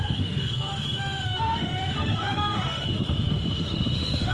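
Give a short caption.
A column of motorcycles riding together, with the low rumble of their engines, and voices calling and shouting over it again and again.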